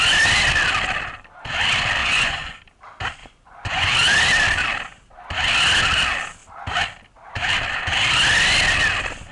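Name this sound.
RC car motor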